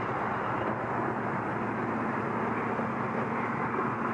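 Steady rushing noise of vehicle traffic on the highway bridge overhead, with a faint low engine drone.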